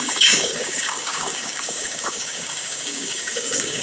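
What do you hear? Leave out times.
Steady street noise played through a small phone speaker.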